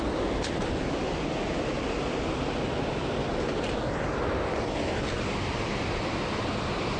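Steady rushing noise of falling water from a nearby waterfall, with a couple of faint clicks.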